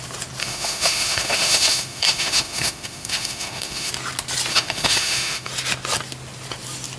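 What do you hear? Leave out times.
Paper banknotes rustling and crinkling in short, irregular bursts as they are handled and counted.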